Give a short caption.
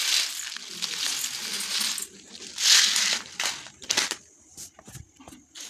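Raw India Gate basmati rice poured from a packet onto a stainless steel plate.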